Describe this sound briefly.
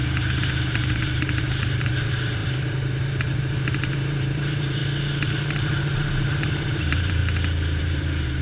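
1988 Ducati Paso 750's V-twin engine running at a steady cruise, with wind rushing over the helmet-mounted microphone.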